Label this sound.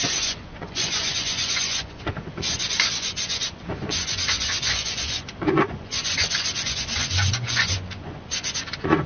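spray can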